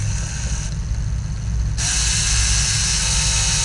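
LEGO Mindstorms EV3 medium motor running a programmed sequence. First comes a soft whir as it turns one rotation and then a slower half turn back. About two seconds in, it switches to a louder, steady gear whine at full speed for two seconds, which cuts off sharply.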